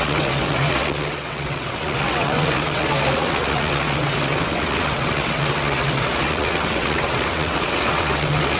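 Boat engine running steadily with a low hum, over an even rush of water and wind noise as the boat moves across the lake.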